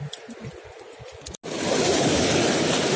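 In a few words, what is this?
ocean waves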